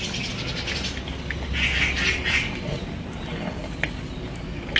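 Cats crunching dry kibble from dishes: spells of rapid crackly chewing, with a couple of sharp ticks near the end over a steady low hum.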